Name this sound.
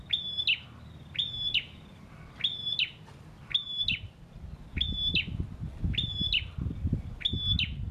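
prenjak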